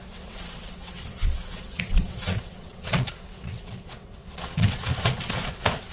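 Crumpled white bag rustling and crinkling in bursts as a puppy tugs at it with its mouth, with a few light clicks.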